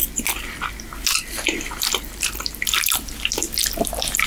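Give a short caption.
Close-miked chewing of ribbon pasta in meat sauce: wet, sticky mouth sounds and irregular soft clicks throughout.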